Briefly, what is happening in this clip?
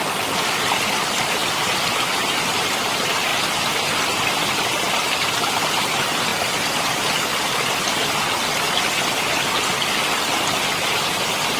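Steady rushing of flowing water, like a stream, holding an even level with no breaks.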